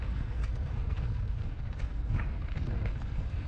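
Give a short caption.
Wind rumbling on the microphone of a camera riding along on a mountain bike.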